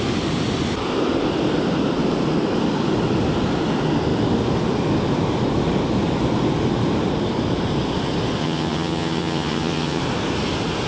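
Water rushing steadily over a low dam spillway, a dense even roar of falling and churning water. Its high hiss dulls slightly about half a second in.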